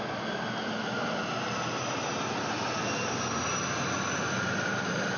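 Steady rumble of passing vehicles with faint whining tones, building slightly near the end.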